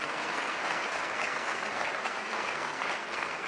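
Concert-hall audience applauding, a dense and steady clapping.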